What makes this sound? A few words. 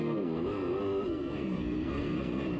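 motorcycle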